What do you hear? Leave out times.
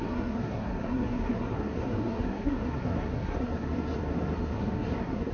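2022 Toyota RAV4's 2.5-litre four-cylinder engine idling steadily in Park, heard from inside the cabin. A few faint clicks sound over it.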